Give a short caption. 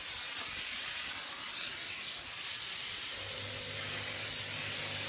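Electric steam cleaner's hand gun jetting steam against a car's bodywork: a loud, continuous hiss.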